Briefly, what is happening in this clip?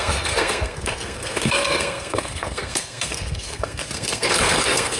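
Steel weapons striking plate armor and a shield during armored combat, with armor clanking as the fighters close in: an irregular string of sharp metallic clanks and knocks.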